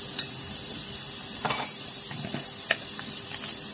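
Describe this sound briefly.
Shredded cabbage, peas and carrot sizzling steadily in a metal wok while a metal ladle stirs them, with sharp clacks and scrapes of the ladle against the pan now and then.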